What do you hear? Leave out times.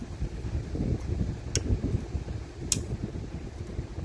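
Low, uneven rumble of a handheld camera's microphone being moved about, with three sharp clicks.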